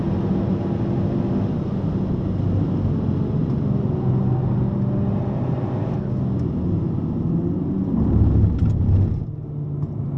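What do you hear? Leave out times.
Honda Civic Type R's turbocharged 2.0-litre four-cylinder engine heard from inside the cabin under hard acceleration on track. The pitch rises through the gears, with upshift breaks.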